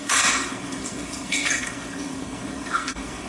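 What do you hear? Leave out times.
Food preparation at a kitchen counter: a few short, sharp knocks of utensils and containers.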